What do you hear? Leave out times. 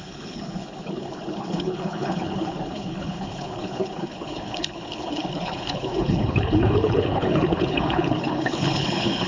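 Scuba diving heard underwater: a diver's exhaled bubbles gurgling and churning steadily.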